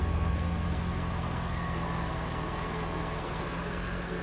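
Mercedes-Benz 500SL's 5.0-litre DOHC V8 running at low speed through a one-off stainless exhaust as the car drives slowly across the lot. The engine sound fades steadily as the car moves away.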